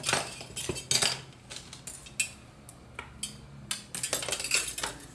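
Aluminium craft wire being pulled and handled while it is threaded through holes drilled in a wooden spatula: an irregular run of scrapes, rustles and light clinks.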